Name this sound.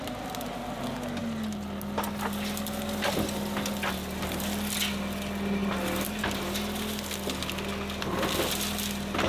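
track loader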